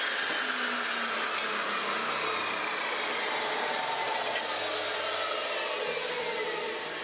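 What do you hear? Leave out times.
Steel buggy tire clanking and knocking as it is handled and set against an abrasive chop saw.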